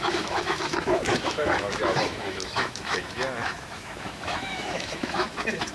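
Two large dogs play-fighting mouth to mouth, panting and vocalising, with many short sharp sounds scattered irregularly throughout.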